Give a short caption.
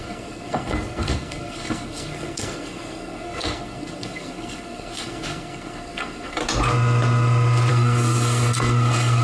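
Knocks and clicks as a hard salami is handled and set on the carriage of a Beswood 250 electric deli meat slicer.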